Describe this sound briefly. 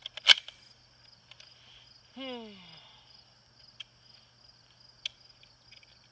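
Ruger Gunsite Scout bolt-action rifle firing .308 rounds.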